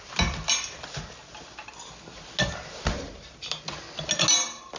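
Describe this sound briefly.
Finned steam convector radiator element being handled and set into its cabinet: scattered metal clanks and knocks.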